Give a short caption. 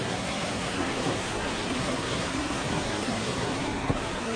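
Steady loud rush of whitewater rapids in a steep mountain creek.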